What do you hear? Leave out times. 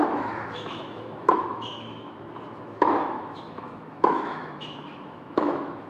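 Tennis ball struck back and forth by rackets on a hard court.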